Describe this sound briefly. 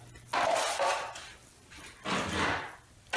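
Drywall knife scraping all-purpose joint compound across a textured popcorn ceiling in a skim coat.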